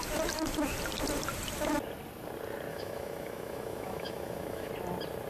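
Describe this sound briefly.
A run of short, pitched animal calls.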